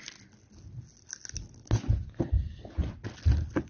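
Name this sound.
plastic wrap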